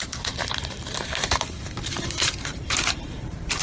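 Small plastic bags of rhinestone spacer beads crinkling and rustling as they are handled, with a few sharp clicks scattered through.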